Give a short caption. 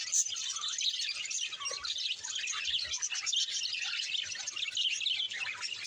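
A flock of budgerigars chirping continuously, many short calls overlapping.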